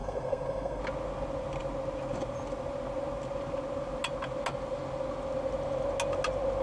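Car driving, heard from inside the cabin: steady engine and tyre noise with a constant hum. Two pairs of sharp knocks come about four and six seconds in.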